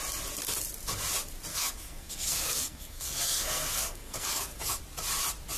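Flat paint brush bristles sweeping dust and grit across a wooden stair tread in quiet, short strokes, about one a second.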